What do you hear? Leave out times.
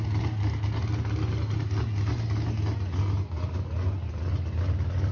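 Drag-race car engines running loudly.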